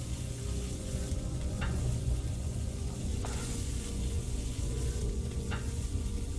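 Food sizzling on a hot griddle: a loud, steady frying hiss with three sharp pops spaced through it.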